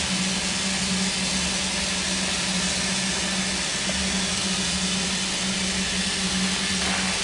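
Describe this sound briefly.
Steady steam hiss from Darjeeling Himalayan Railway No. 19, a 2 ft gauge narrow-gauge steam locomotive standing in steam.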